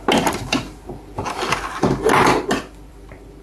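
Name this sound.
sewing machine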